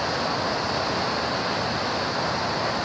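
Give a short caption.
Reservoir water pouring through an open sluice gate into a canal and churning into white water.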